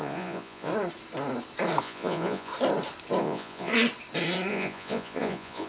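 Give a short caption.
West Highland White Terriers play-fighting, a mother and her six-week-old puppy.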